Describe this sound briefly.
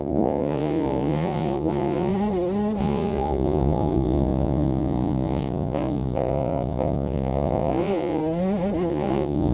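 2011 KTM 150 XC's two-stroke engine being ridden hard, its pitch climbing and dropping over and over as the throttle opens and closes and the gears change.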